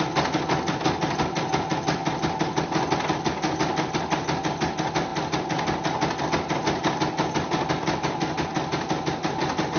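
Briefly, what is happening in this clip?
CNY computerized embroidery machine stitching out a test design at speed, a rapid steady rattle of needle strokes.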